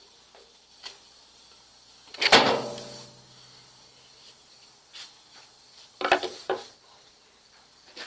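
Hand handling of a drill press and a screwdriver while the machine is stopped and readied for a deeper cut. One sharp metallic clank rings briefly about two seconds in, and a few lighter knocks and clicks follow around five and a half to six and a half seconds in.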